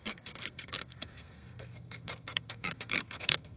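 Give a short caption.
Scratch-off lottery ticket being scratched: a run of quick, dry scraping strokes.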